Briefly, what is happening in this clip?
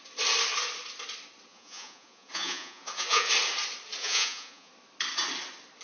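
A run of irregular clinks and clatters, hard objects knocking together, some with a faint ringing.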